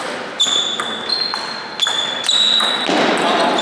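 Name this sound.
table tennis ball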